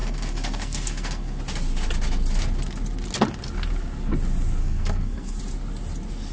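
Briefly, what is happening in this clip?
Car engine running at low speed as the car rolls slowly out of a parking area, heard from inside the cabin as a steady low hum.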